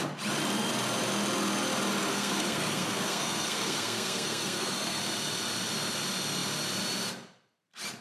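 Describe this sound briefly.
Cordless drill with a flat spade bit boring the 14 mm clearance holes deeper into a wooden boat stem.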